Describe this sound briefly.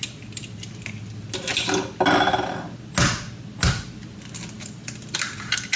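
Eggs being cracked into a glass bowl: sharp taps of shell against the glass, with the crackle of shells being pulled apart between them.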